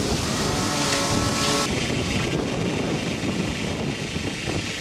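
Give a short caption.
Steady noise aboard a fishing boat: the engine running under wind and sea wash, with water spraying from a deck hose.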